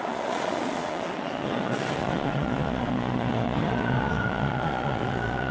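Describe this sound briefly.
A TTC T1 subway train pulls into the station alongside the platform, slowing as it comes in, with the steady loud noise of steel wheels on rail.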